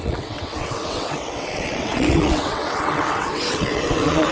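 Hair dryer forcing air through a steel pipe into a bed of hot charcoal: a steady rushing drone of blown air and fire, with an uneven low rumble underneath.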